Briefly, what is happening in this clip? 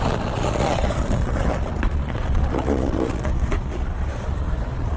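Downtown street noise: a steady low rumble of passing traffic, with a handful of sharp clacks and knocks.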